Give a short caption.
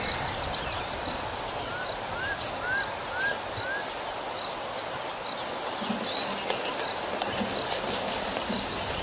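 Bush ambience: a steady hiss of insects and outdoor noise.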